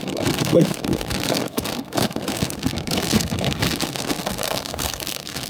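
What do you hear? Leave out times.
Thin plastic Happy Meal toy bag being crinkled and torn open by hand.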